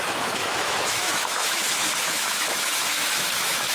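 Floodwater rushing and splashing as a car drives through a flooded street, its wheels throwing spray up against the side of the car. The rush grows louder about a second in.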